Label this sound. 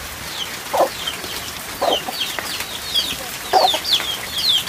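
chickens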